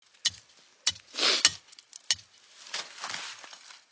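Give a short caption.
A hammer striking rock.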